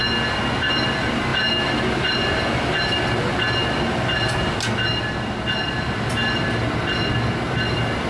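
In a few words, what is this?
train horn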